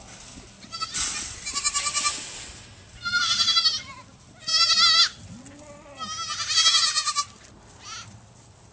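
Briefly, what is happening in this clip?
Young goat kids bleating again and again in high, quavering calls.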